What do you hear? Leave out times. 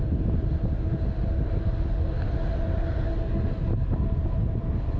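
Mountain bike coasting fast downhill on tarmac.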